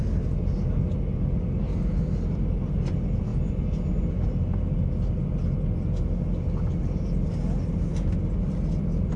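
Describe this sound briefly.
Steady rumble of a passing passenger train, the Spirit of the Outback's carriages rolling by on the adjacent track, heard from inside a stationary train with a few light clicks.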